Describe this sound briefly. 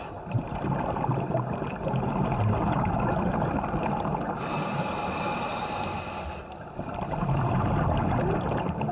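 Scuba regulator breathing heard underwater.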